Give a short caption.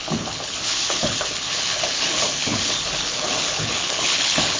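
Battered fried mushrooms in a hot chili-butter sauce sizzling in a stainless-steel wok as they are stirred with a silicone spatula. The sizzle swells and eases with each stir, and the spatula scrapes and knocks lightly against the pan.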